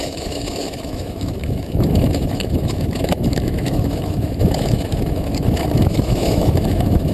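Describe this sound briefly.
Mountain bike riding fast over loose volcanic cinders and rock, heard from a camera on the bike or rider: a continuous low rumble and crunching of the tyres on the gravel, with the bike rattling over the bumps.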